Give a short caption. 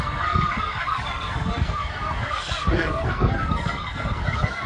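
Several emergency vehicle sirens yelping at once, their rapid rising-and-falling tones overlapping, over a steady low rumble.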